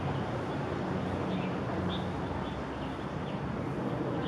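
Steady outdoor background noise with a low hum, as from distant traffic. A bird gives short high chirps every second or two, most clearly about two seconds in and near the end.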